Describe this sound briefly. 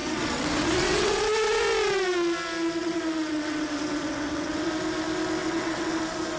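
Blackout Mini H quadcopter's brushless motors and propellers whining steadily, heard from the onboard camera.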